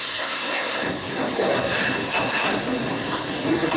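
Food sizzling in frying pans on a gas range, with a loud hiss as a pan flares up. The hiss fades after about a second, and a few sharp metallic clinks of pans and utensils follow.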